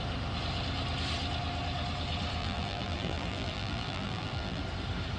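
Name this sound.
diesel locomotive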